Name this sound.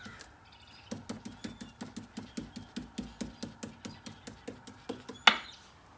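stencil brush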